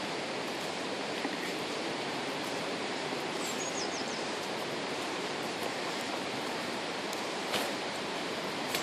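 Steady rush of rain-swollen river water, with a small bird's short high chirps twice and a couple of brief clicks near the end.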